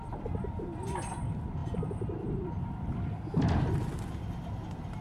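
Pigeons cooing in short repeated calls over a low steady rumble, with a brief louder sound about three and a half seconds in.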